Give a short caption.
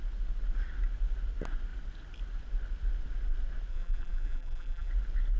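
Wind buffeting the microphone over the sea washing against rocks.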